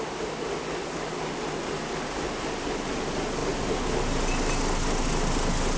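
Giant GB3 vibratory tumbler running, its bowl of deburring media churning with a steady rushing hiss over a low motor hum, growing louder about three and a half seconds in.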